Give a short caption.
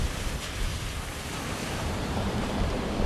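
A Mini Cooper's tyres hissing and splashing through standing water on a flooded road, mixed with wind buffeting the microphone.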